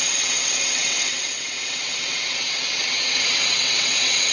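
FEMCO HL-35 CNC lathe drilling into a spinning nylon part: a steady high-pitched hiss and whine from the cut, with a fainter tone sliding slowly downward. The sound cuts off suddenly near the end.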